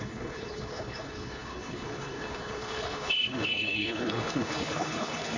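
Small motorbike engines running as the bikes approach, with a horn tooting twice about halfway through.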